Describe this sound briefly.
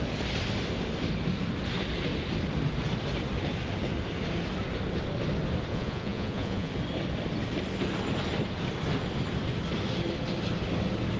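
Freight train of autorack cars rolling past: a steady rumble of steel wheels on rail with clicking over the rail joints.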